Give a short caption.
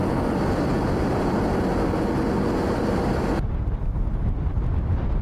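Steady road and wind noise heard from inside a car driving on a snow-covered highway in strong wind.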